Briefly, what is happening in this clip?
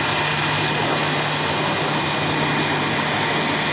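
Boeing 737-300's CFM56 turbofan engines at takeoff thrust: a steady jet roar with a high fan whine, as the airliner rolls, lifts off and climbs away.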